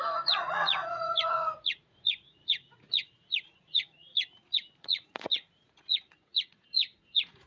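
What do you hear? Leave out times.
Caged long-tailed shrike singing actively: a varied run of high whistles and chattering notes.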